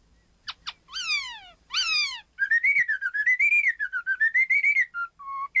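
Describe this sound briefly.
Laughingthrush (poksay) singing: a loud, varied run of whistles with fast series of repeated notes, rising-and-falling swoops and downward-sliding whistles.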